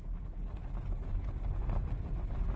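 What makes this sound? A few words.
wind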